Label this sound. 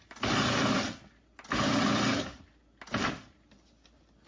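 food processor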